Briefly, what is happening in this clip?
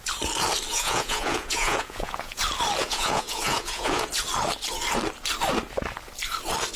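Close-miked biting, crunching and chewing of a chunk of frozen passion fruit ice, with many crunches one after another.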